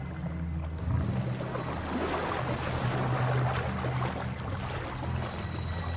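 Water splashing and churning as a big cat thrashes in the water with a crocodile, building about a second in and loudest in the middle.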